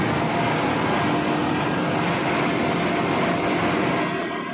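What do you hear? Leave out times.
Woodchip carrier's main belt conveyor machinery running during discharge.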